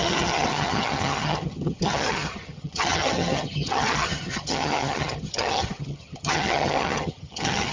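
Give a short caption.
Electric hand blender whirring in repeated short bursts as it purées chopped tomatoes into paste in a plastic tub.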